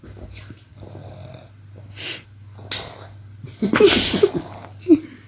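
Boston Terrier puppy breathing noisily through its short nose in a few separate snorting breaths, the loudest lasting most of a second about three and a half seconds in.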